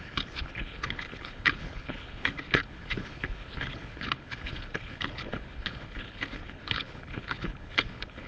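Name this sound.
skis on snow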